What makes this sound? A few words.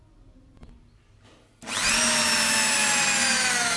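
electric drill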